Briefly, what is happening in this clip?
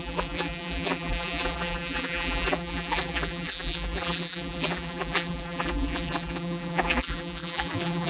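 Close-up chewing and biting of lahmacun, thin flatbread topped with minced meat, eaten by hand.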